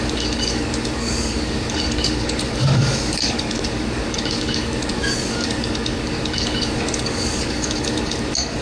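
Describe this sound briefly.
Budgie's beak and tongue ticking faintly against a plastic vertical-blind slat as it licks it: a scatter of small irregular clicks.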